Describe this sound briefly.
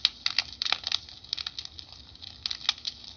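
Crackling fire: a dense, irregular patter of small snaps and pops, some sharper than the rest.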